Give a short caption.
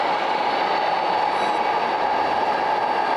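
A 1:14-scale RC Liebherr 946 hydraulic excavator working, its hydraulic pump giving a steady mechanical whine and hum over the exhibition hall's noise.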